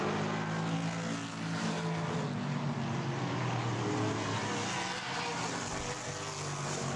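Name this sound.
race car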